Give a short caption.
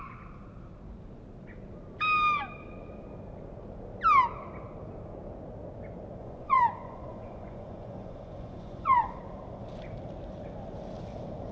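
Osprey calling.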